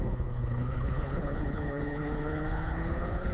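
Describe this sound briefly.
Rotax Max Junior 125cc single-cylinder two-stroke kart engine at racing speed, close up.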